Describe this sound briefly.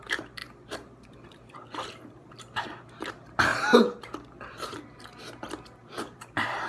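People lapping water from bowls with their tongues like dogs: a run of quick, irregular wet licking and slurping clicks.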